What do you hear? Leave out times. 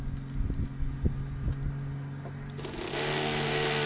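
Half-inch electric drill running with a bit boring into steel to open a bolt hole to 1/2 inch.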